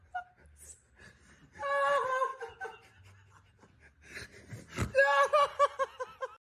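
Hearty, high-pitched laughter in two bouts, each a run of quick repeated ha-ha pulses, about one and a half seconds in and again about four and a half seconds in.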